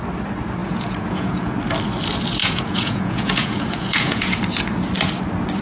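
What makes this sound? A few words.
paper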